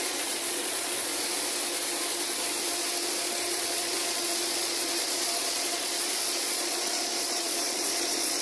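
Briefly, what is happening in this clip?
Many high-speed cord braiding machines running together, their bobbin carriers spinning round the braiding point: a steady, loud mechanical whir with a bright hiss on top and a couple of steady hum tones.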